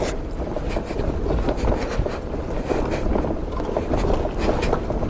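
A scooter ridden slowly over a rough, rocky dirt track: tyres crunching over loose stones and the bodywork rattling, with many short clicks over a low rumble.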